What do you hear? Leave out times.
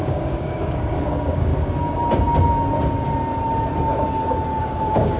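Hankyu 7300 series electric train with Toyo IGBT VVVF traction equipment running at speed, heard from inside the car: a steady rumble of wheels on rail with scattered joint clicks and a faint steady tone.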